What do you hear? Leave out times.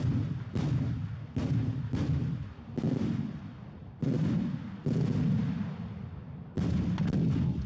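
Daytime fireworks display.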